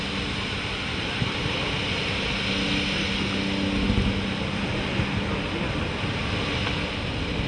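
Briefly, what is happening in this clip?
Steady wind and ocean surf noise, with wind buffeting the microphone.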